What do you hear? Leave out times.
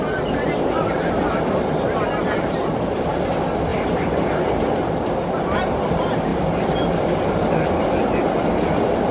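Vintage BMT Standard subway car running at express speed through the tunnel, heard from inside the car: a loud, steady rumble of wheels on rail and running gear.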